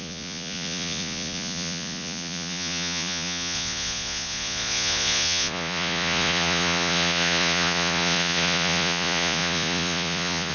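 Propeller fighter plane's piston engine running, a steady drone with a rushing noise. It becomes louder and fuller about five and a half seconds in.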